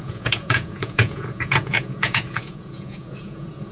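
Several sharp plastic clicks and taps as a circuit board is pressed into the jaws of a 3D-printed PLA board holder and the holder is handled.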